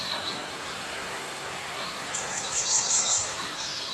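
Outdoor field ambience with a songbird: a single high falling note at the start, then a quick run of high, falling notes about two seconds in, over a steady hiss. The sound begins to fade out near the end.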